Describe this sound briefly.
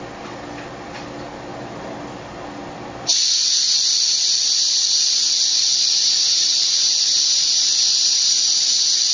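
Compressed air hissing steadily from a dental air-driven instrument.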